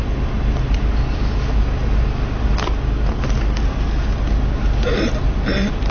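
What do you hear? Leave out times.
Freight train cars rolling past at low speed, a steady low rumble heard from inside a car's cabin.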